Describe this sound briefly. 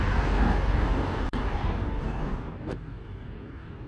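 Road traffic noise: a steady rush of passing cars.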